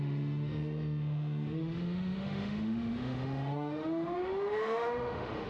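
Lamborghini Murciélago LP640's V12 engine holding a steady note, then revving up in one long rising pull as the car accelerates hard away, the pitch climbing for about three seconds before dropping off near the end.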